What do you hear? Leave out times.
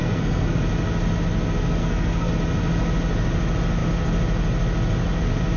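Helicopter in level flight heard from inside the cabin: a loud, steady engine and rotor noise, a low rumble with several steady whining tones above it.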